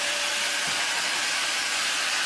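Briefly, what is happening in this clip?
A vacuum cleaner running loudly.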